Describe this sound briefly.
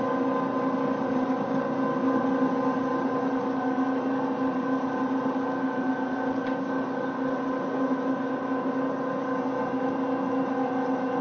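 AEX18 tabletop pasta extruder running with its rotary cutter switched on, extruding and cutting pasta: a steady electric motor hum with several held tones that stays even throughout.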